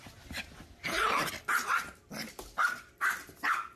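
Small Pomchi (Pomeranian–Chihuahua mix) dog barking: a quick string of short, high, sharp barks starting about a second in.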